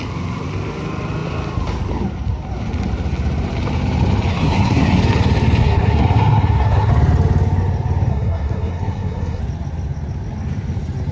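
A motor vehicle passing: a low engine rumble that grows louder to a peak about five and a half to six and a half seconds in, then fades away.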